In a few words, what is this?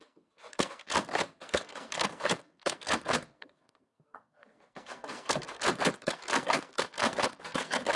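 toy blaster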